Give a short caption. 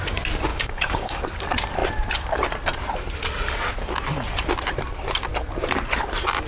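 Close-miked chewing and crunching of food: irregular crisp bites and mouth noises as raw vegetables and grilled pork are eaten.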